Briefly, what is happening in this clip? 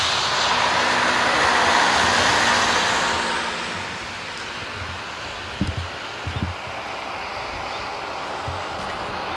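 Two cars passing along a snowy road, the hiss of tyres swelling up and fading away each time.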